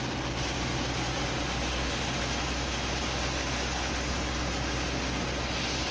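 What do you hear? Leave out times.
Heavy pump engine of a sand dredger running at a steady low drone. High-pressure water jets from hoses hiss and splash into wet sand slurry.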